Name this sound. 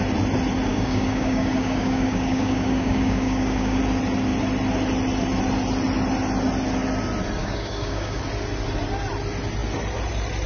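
excavator engine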